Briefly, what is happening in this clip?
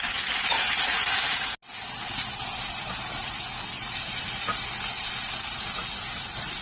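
Hot oil sizzling and frying in an aluminium kadai.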